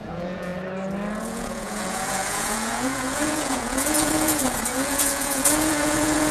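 Alfa Romeo MiTo rallycross car racing hard, heard from inside the car: the engine's pitch climbs, holds and drops several times as it works up and down through the gears. A crackling hiss rides over it in the second half.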